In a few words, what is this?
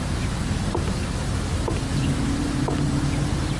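footsteps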